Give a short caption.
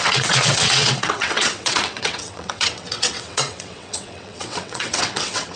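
Kitchen work: a run of irregular sharp clicks and knocks from utensils being handled, with a few louder clusters.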